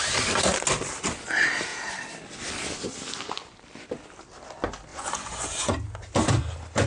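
Rustling and scraping of bagged camping gear being handled and pushed onto wooden shelves, with several knocks and thuds in the second half.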